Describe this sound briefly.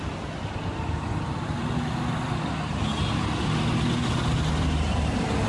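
Busy road traffic with trucks and cars accelerating past.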